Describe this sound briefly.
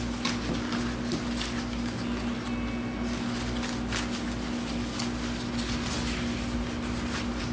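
Ribbon and a hair barrette being handled on a cutting mat: occasional light taps and rustles.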